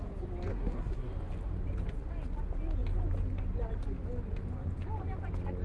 Cahors, Pont Valentré / Cahors, the medieval Valentré Bridge.